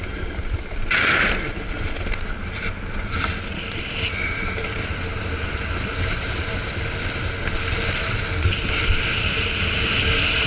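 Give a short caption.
Iceboard's runners hissing over lake ice in a steady rushing noise, with a low wind rumble on the microphone.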